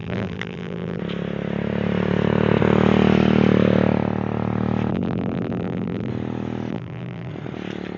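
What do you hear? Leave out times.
A motor vehicle passing on the road.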